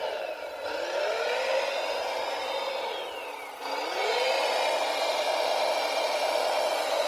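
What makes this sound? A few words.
RC loader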